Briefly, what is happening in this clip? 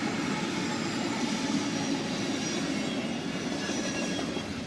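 Norfolk Southern diesel freight locomotives passing close.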